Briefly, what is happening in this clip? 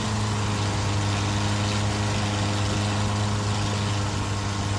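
Engine of a narrow wooden river boat running steadily at cruising speed, a constant low drone with overtones, over the hiss of water rushing and spraying along the hull.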